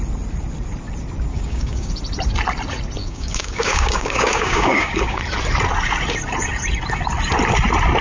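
Water splashing and sloshing in irregular bursts as a hooked snakehead thrashes at the surface while being reeled toward the bank, starting about three seconds in after a quieter stretch.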